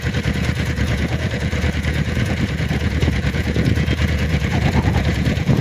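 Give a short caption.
EMD diesel-electric locomotive's engine running steadily as it approaches, hauling a passenger train.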